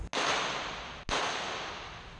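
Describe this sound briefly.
Three pistol shots on a shooting range.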